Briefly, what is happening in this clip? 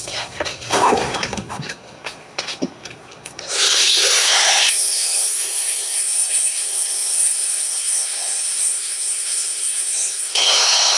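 A few scattered clicks and knocks.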